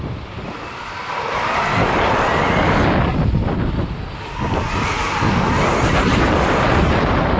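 KTM Freeride E-SX electric dirt bike ridden round a dirt track: heavy wind buffeting on the bike-mounted camera and knobby-tyre and dirt noise, with the electric motor's whine under it and a brief lull about half a second in.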